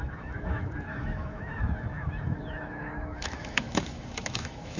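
A large flock of snow geese calling, many overlapping honks at once. A few sharp clicks come in near the end.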